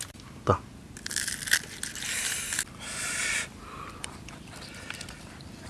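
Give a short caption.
A person eating close to the microphone: chewing and crunching food.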